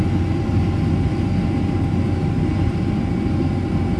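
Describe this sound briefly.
Steady cabin noise inside a Boeing 747-400 taxiing after landing: a low rumble from the idling engines and air-conditioning, with a thin steady whine over it.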